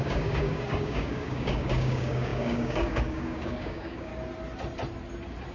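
Enoden electric train running, heard from on board: a steady running hum with the wheels knocking over rail joints several times, the sound easing off toward the end.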